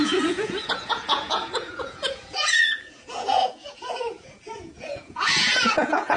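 People laughing in two stretches, the second near the end louder and faster, about six or seven quick ha's a second.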